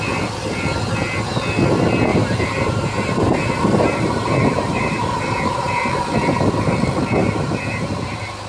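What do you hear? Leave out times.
JCB 3DX backhoe loader's diesel engine working under load as the machine drives forward pushing loose soil with its front bucket.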